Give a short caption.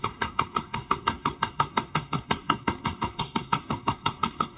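A light hammer tapping a ball-ended steel punch to stipple the machined plate's surface, giving it a cast-bronze texture.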